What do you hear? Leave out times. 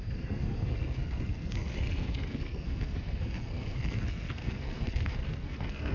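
Wind buffeting the microphone over the rumble of a Yeti SB150 full-suspension mountain bike being ridden over rough ground, with frequent short knocks and rattles as it hits bumps.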